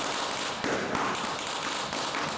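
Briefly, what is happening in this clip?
Strings of firecrackers going off in a dense, continuous crackle.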